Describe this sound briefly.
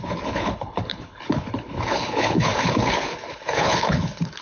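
Crinkling and rustling of a waffle box and its clear plastic inner bag being opened and handled, with scattered knocks.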